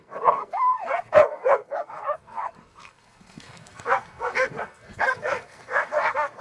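A pack of dogs barking, short barks and yelps in quick succession, sparse at first and coming thick and fast over the second half.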